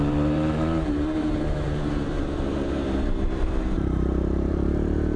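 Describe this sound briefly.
2015 Honda CBR125R's single-cylinder four-stroke engine, fitted with an IXIL Hyperlow aftermarket exhaust, pulling away with its pitch rising and dropping at gear changes.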